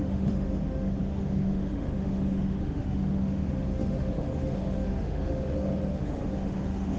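Steady rumble and hum of LHB passenger coaches moving slowly past another train close alongside, with a faint higher tone above it and no wheel clacks.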